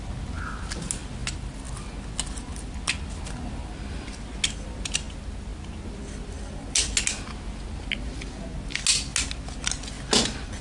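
A knife blade cutting through the foam insulation of a coaxial cable, with scattered sharp clicks and snips. The loudest come in a short cluster about six and a half seconds in and several more between eight and a half and ten seconds in.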